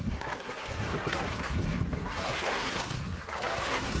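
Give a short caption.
A person wading through a shallow river.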